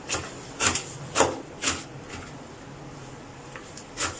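Kitchen knife chopping radish leaves and green onions on a plastic cutting board: sharp taps about twice a second. They pause for nearly two seconds, then start again about four seconds in.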